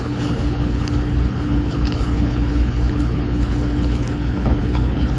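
A steady low hum with a constant mid-low tone, and a few faint clicks over it.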